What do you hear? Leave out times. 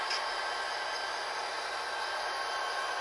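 Several model diesel locomotives' sound decoders playing idling prime-mover sound together through their small speakers: a steady, even drone with little bass.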